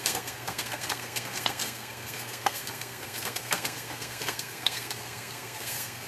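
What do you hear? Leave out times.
A spatula scraping and clacking against a wok as pork and julienned carrots are stir-fried and sizzle, with a steady low hum underneath.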